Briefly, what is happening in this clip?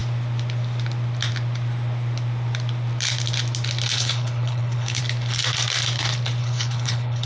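Wrapper of a Pokémon card booster pack being torn open and crinkled.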